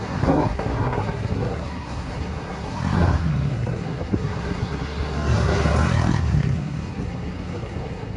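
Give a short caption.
Small four-stroke single engine of a Honda CRF110 dirt bike being ridden, its revs rising and falling in several surges as the rider throttles on and off.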